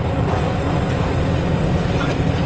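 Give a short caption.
Steady rushing noise of beef cooking in a pot on a stove, with a few faint clicks.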